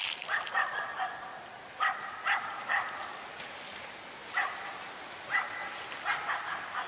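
Repeated short animal calls, more than a dozen at uneven intervals, each brief and clipped, with a louder sharp one just after the start.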